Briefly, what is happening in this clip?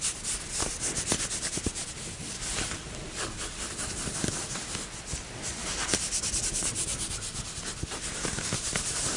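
Back-scratching sounds: continuous soft scratching and rubbing, many short strokes back and forth with small clicks scattered through.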